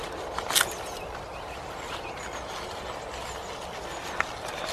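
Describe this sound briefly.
Steady, faint outdoor background noise with a few short clicks and light rustling as a little gem lettuce is cut from the bed with a knife under crop netting.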